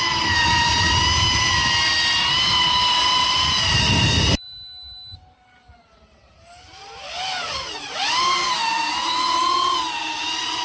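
Electric motors and propellers of a foam VTOL RC plane whining loud and high at power. The sound cuts off suddenly about four and a half seconds in and stays faint briefly. It then returns, dipping and climbing in pitch around seven and a half seconds in, before settling into a steady high whine.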